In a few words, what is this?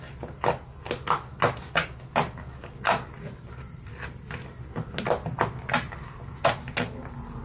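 slime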